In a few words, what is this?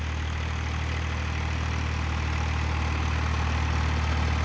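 tractor engine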